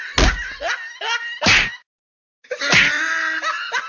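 Three heavy punch hits, about half a second, one and three quarter seconds and three seconds in, with voices crying out between them. The sound cuts out completely for about half a second just after the second hit.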